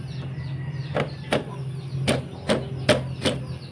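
Six sharp clicks or knocks of hard parts, irregularly spaced about two or three a second through the second half, as the handlebar riser and its mount are handled and seated. Faint bird chirping and a low steady hum carry on underneath.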